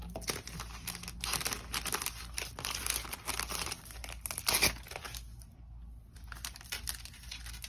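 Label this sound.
plastic sleeve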